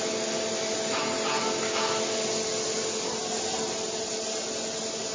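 Tunnel boring machine equipment running during segment ring assembly: a loud, steady hiss with a constant machine hum beneath it.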